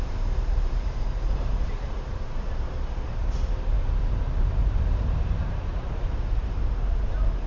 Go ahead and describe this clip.
Soundscapes > Urban
SEA Airport: International Arrivals
Approaching the international arrivals pickup area at the Seattle-Tacoma International Airport (SeaTac). Recorded on Zoom F3 with stereo SO.1 omni mics clipped to open moon roof of car. Can hear ambient airport sounds of planes, cars, birds, and people talking.
field-recording, urban, airport, ambient